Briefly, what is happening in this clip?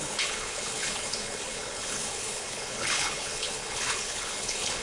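Kitchen tap running into a stainless steel sink while a frying pan is rinsed and scrubbed by hand under the stream, with a few light knocks.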